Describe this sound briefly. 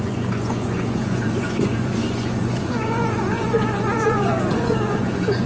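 A ten-day-old dachshund puppy whimpering.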